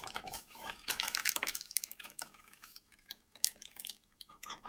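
A large picture book being lowered and its paper pages handled and turned: irregular soft rustles and small clicks, clustered near the start, a little after a second in, and again near the end.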